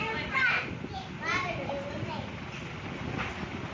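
Young children's voices talking and chattering, clearest in the first couple of seconds, over a general classroom babble.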